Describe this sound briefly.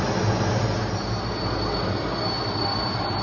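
Cockpit noise of a Fouga CM.170 Magister jet trainer in flight: a steady rush of air and its twin Turboméca Marboré turbojets.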